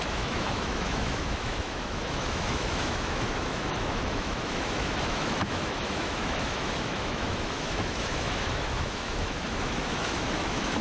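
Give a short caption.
River rapids rushing loudly around an open canoe's hull, with wind noise on the microphone.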